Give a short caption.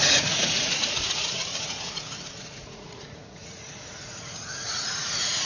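HPI Savage Flux HP brushless electric RC monster truck driven at speed.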